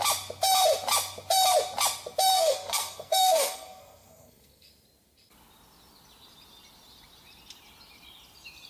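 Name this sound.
crane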